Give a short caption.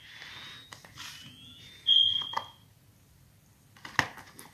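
A plastic 4K Blu-ray disc case being handled: scattered clicks, taps and rustles as it is picked up, set down and turned over.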